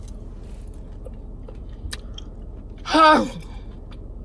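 A person chewing food, with a few small clicks. About three seconds in there is a short voiced sound that falls in pitch.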